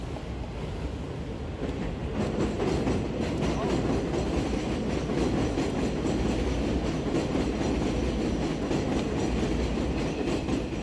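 Elevated subway train passing on the steel viaduct overhead, growing louder about two seconds in into a steady, loud rolling of wheels on rails.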